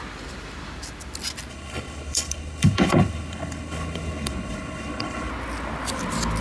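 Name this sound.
scissors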